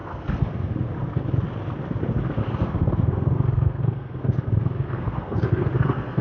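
Wind rumbling on the microphone of a moving motorbike, mixed with the steady running of its engine and the motor scooters and cars in the traffic around it.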